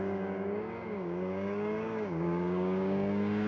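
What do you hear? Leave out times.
Volkswagen Golf 7.5 R's stage 2 tuned 2.0-litre turbocharged four-cylinder, with downpipe and full exhaust, accelerating hard through the gears.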